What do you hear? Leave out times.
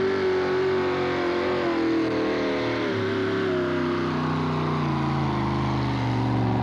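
5,000 lb modified pulling tractor's engine at full throttle dragging the weight transfer sled.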